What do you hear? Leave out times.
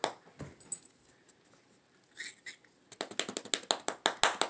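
Horse crop rapidly patting a Siamese cat's body, a quick run of light slaps coming in four bouts with short quiet pauses between them.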